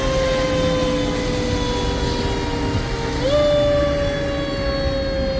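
Fire engine siren sounding with one wail. Its pitch sinks slowly, jumps back up about three seconds in, then sinks slowly again over a low rumble of traffic and weather noise.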